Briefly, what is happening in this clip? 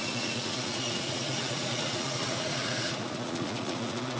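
Floor-standing bandsaw rip-cutting a strip from a wooden board: a steady motor hum under a bright hissing cut.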